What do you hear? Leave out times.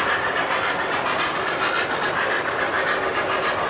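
Model trains running on the layout track: a steady rolling rumble with rapid clicking of the wheels over the rail joints.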